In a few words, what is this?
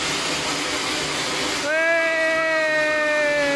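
firework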